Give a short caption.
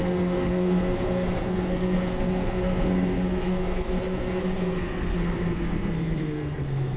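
Formula Vee racing car's air-cooled Volkswagen flat-four engine at full race revs, heard from on board.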